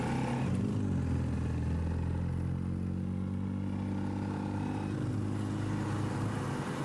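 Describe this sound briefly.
Motorcycle engine of a tricycle (motorcycle with sidecar) running under way, heard from the passenger seat.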